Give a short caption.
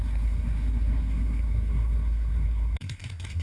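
Harley-Davidson motorcycle riding on the road: steady low engine rumble mixed with heavy wind noise on the bike-mounted microphone.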